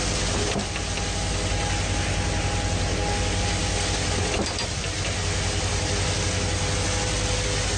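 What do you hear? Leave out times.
Concrete boom pump truck running hard while pumping lightweight concrete: a steady engine and hydraulic drone.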